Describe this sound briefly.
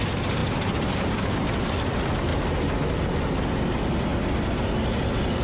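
Massey Ferguson 86 combine harvester running at work, a loud, steady drone of engine and machinery.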